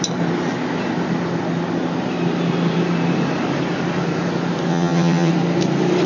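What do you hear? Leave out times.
Irregular light hammer taps on the nails of a bull's hoof shoe, several sharper knocks among them.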